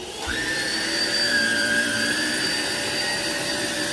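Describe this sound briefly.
Hoover ONEPWR Evolve Pet cordless upright vacuum switched on.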